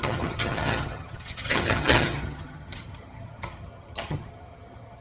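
A metal baking sheet scraping as it slides onto a wire oven rack, a few light clicks, then the oven door closing with a low thump about four seconds in.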